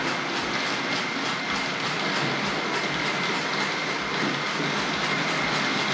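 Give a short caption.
Tri-ang Hornby model steam locomotive running steadily with a train of coaches. Its electric motor gives a constant whine over a fast, even, rhythmic chuffing hiss from the tender's chuff-chuff sound box, where a scraper driven by the tender wheels rubs a membrane, and the wheels clatter over the track.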